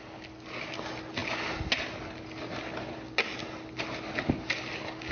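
Wire whisk stirring dry ingredients (flour and old-fashioned oats) in a plastic mixing bowl: a continuous scratchy rustle with a few sharp clicks of the wires against the bowl.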